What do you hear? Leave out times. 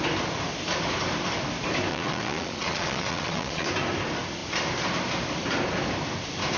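Old belt-driven wool-mill machinery running: a wool-washing machine's rake forks and rollers working fleece through its tub, a dense steady clatter full of irregular knocks.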